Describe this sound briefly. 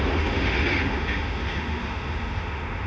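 Vossloh G 1206 diesel-hydraulic shunting locomotive rolling slowly over the station tracks, its diesel engine running with a low steady drone and its wheels clicking and squealing now and then on the rails and points.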